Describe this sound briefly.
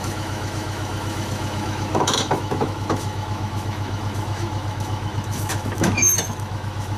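T-25 tractor's two-cylinder air-cooled diesel idling steadily, running evenly on a freshly changed fine fuel filter.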